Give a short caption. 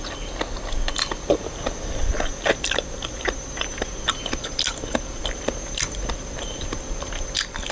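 Close-miked chewing of noodles and enoki mushrooms, with irregular wet mouth clicks and smacks.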